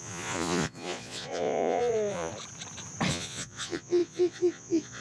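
A man wading into a shallow, soft-bottomed creek: water splashing and sloshing around his legs as he steps in, with a drawn-out falling "ohh" and then a quick string of four or five short "oh" grunts, about four a second, near the end. Insects chirr steadily in the background, high-pitched.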